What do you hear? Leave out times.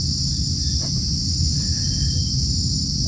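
Steady high-pitched drone of rainforest insects.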